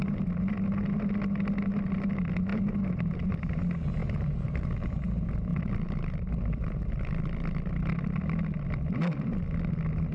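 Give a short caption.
Dirt bike engine running hard round a motocross track, its note rising and falling a little with the throttle.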